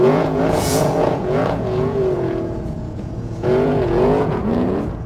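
Race car doing donuts: the engine is revving and the tyres are squealing, the pitch wavering up and down. There is a fresh surge about three and a half seconds in, and the sound fades near the end.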